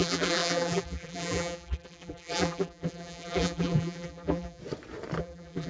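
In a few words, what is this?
plastic packaging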